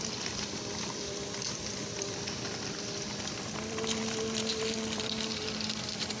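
A small pulled wagon rolling over pavement, its wheels and frame giving scattered clicks and rattles. Under it runs a steady high-pitched hiss and a faint low hum that grows a little stronger about three and a half seconds in.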